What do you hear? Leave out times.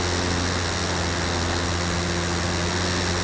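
Onboard sound of a flying model aircraft heard from its wing-mounted key-fob camera: a steady droning hum with rushing air noise.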